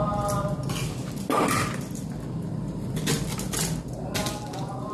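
Metal kitchen utensils being handled: one sharp clink that rings briefly about one and a half seconds in, then a few lighter knocks.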